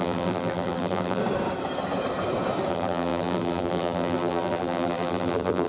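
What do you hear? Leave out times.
Double-stack intermodal freight train passing close by: its steel wheels roll on the rails in a steady, loud rumble with metallic clatter.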